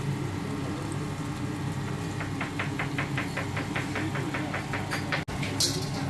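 A steady low mechanical hum from the hob area while a chilli sauce with onions and peppers cooks in a wok. In the middle comes a run of rapid, even clicks, about six a second, and near the end a brief hiss.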